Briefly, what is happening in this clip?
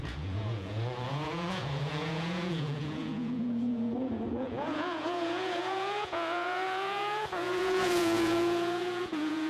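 Rally cars passing one after another at full speed, engines revving hard with quick gear changes and lifts off the throttle.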